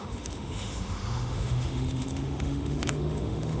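Grass and roots crackling and rustling as a clump of grass is worked loose from a crack in concrete, with a few sharp ticks near the end. A steady low hum runs underneath from about a second in.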